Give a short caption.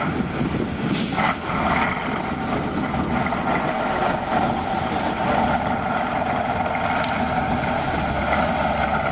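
Diesel engine of an eight-wheeled trial truck running under load as it crawls slowly over a dirt mound.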